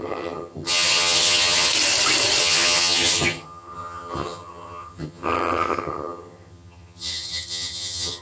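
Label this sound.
straight razor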